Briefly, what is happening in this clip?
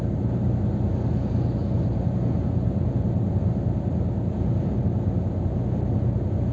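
Scania R500 truck cruising at motorway speed, heard from inside the cab: a steady low engine drone with tyre and road noise, unchanging throughout.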